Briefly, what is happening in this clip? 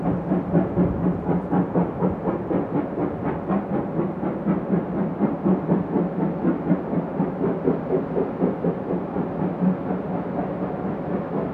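Fertilizer freight train approaching unseen along the track.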